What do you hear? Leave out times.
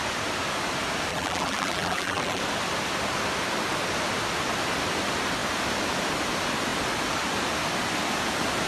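Waterfall rushing: a steady hiss of falling water that grows gradually louder.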